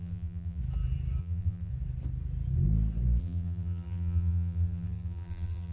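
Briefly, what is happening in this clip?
Car engine running at low speed, heard from inside the cabin as a steady low rumble.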